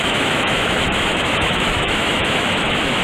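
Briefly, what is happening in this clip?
Floodwater rushing over rocks below a lake spillway after heavy rain.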